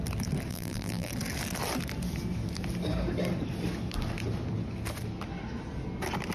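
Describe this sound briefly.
Plastic snack packaging crinkling and clicking as packs are handled and put into a wire shopping trolley.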